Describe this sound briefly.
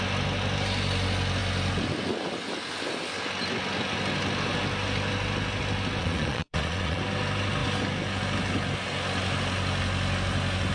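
Massey Ferguson MF35's four-cylinder gas engine running at a steady idle.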